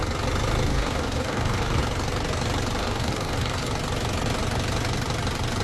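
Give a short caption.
Toyota Dyna 130 HT diesel engine running at idle on a test run after its inline injection pump has been rebuilt and set.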